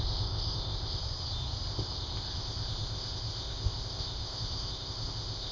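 Insects chirring steadily in a high, slightly pulsing drone over a low rumble, with one faint click about two seconds in.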